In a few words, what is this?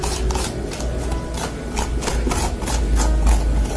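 spoon scraping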